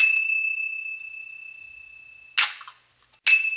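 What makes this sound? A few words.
chime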